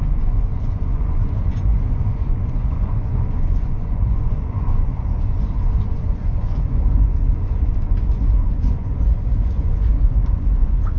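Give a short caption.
Steady low rumble of a high-speed train running along the line, heard from inside the passenger car, with a faint steady hum over it.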